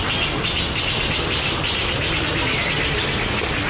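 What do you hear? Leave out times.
Outdoor ambience with short, high chirping animal calls.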